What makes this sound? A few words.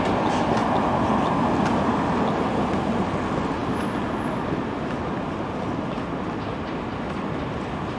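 road traffic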